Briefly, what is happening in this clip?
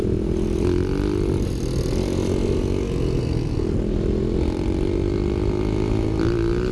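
Pit bike engine running while being ridden over dirt and gravel, the revs rising and falling.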